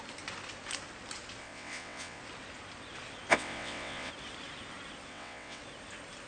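Outdoor ambience with faint insect buzzing, like a fly, starting about three seconds in and holding steady. Scattered light clicks come in the first two seconds, and a single sharp click, the loudest sound, comes about halfway through.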